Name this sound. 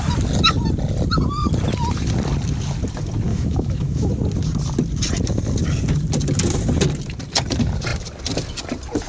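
dog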